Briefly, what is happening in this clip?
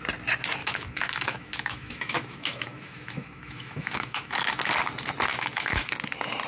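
Foil blind bag being crinkled in the hands and torn open.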